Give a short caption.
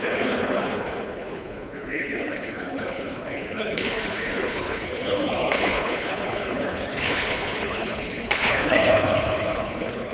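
Badminton rackets striking a shuttlecock during a doubles rally.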